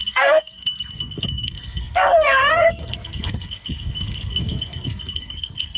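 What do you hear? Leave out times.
Hunting beagles baying on a rabbit's line.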